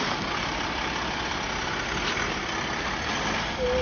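Steady street noise with a motor vehicle engine idling.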